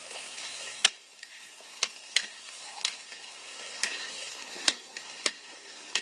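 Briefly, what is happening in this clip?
Egg and glass-noodle batter sizzling on a flat-top griddle.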